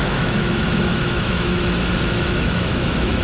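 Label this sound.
drone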